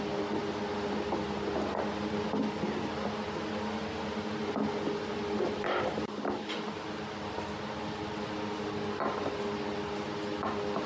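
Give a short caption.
Wooden blocks knocking and clacking against each other and on a wooden workbench as they are picked up, set down and pushed together, a dozen or so irregular knocks over a steady background hum.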